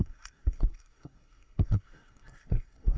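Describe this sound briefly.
Climbing gear clinking and knocking: metal cams and carabiners on a trad rack jangling against each other and the rock, in irregular clusters of sharp clicks and heavier thuds.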